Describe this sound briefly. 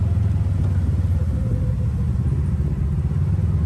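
Engine of an off-road side-by-side buggy running steadily while driving along a dirt road, heard from inside the open cab.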